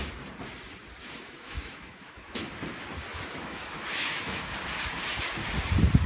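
Steady rushing noise with one sharp knock about two and a half seconds in and a louder swell of hiss about four seconds in, as roofers handle steel roof panels on the purlins.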